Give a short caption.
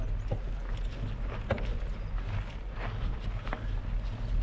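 Mountain bike riding fast over a dry dirt and gravel trail: wind buffets the bike-mounted camera's microphone in a steady low rumble, while the tyres crunch and the bike rattles with many small clicks.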